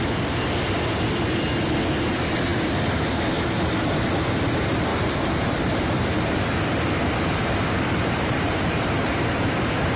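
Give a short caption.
Drilling rig machinery running: a loud, steady mechanical din with a constant hum underneath and no pauses.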